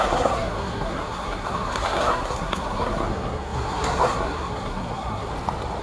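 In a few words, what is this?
waves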